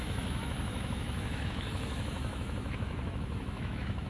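Steady low rumble of a diesel locomotive idling with its train standing at the station.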